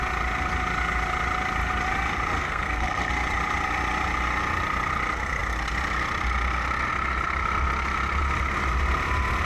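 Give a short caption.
Onboard sound of a 270cc rental kart's single-cylinder four-stroke engine running hard around the track, its pitch rising and falling as it accelerates and lifts off for corners, with a heavy low rumble of wind and vibration on the kart-mounted camera.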